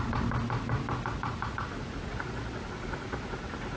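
Quick, even tapping and clicking of a mixing tool against a small dish while eyebrow tint cream is stirred into its developer, about five taps a second. After about two seconds the taps become fainter and sparser. The cream is mixing poorly and is lumpy.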